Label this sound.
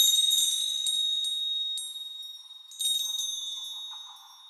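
chimes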